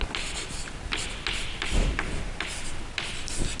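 Chalk writing on a chalkboard: faint, irregular taps and scratches as the chalk strokes out letters.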